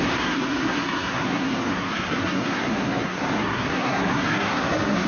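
Several motocross bikes' engines revving and running together as they race around a dirt track, their pitch rising and falling with the throttle.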